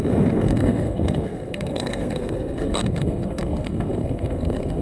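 Low rumble and buffeting of a vehicle driving a rough dirt track, picked up by a mounted action camera, with a rapid, irregular rattle of knocks from the bumps.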